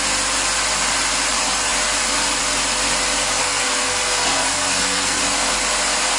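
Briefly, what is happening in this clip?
Corded electric drill clamped in a bench vise, spinning a wire brush wheel.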